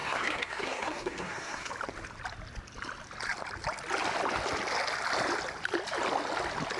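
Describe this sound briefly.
Shallow lake water splashing and sloshing close to the microphone, with scattered knocks and rubbing from the camera being handled.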